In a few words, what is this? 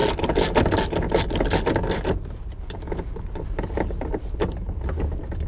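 ratchet wrench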